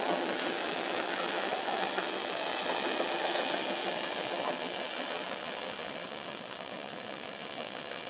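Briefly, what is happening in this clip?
SBB freight train of loaded ballast wagons passing close by, its wheels running steadily over the rails.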